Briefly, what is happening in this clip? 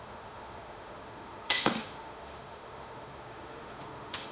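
An 80 lb pistol crossbow shot.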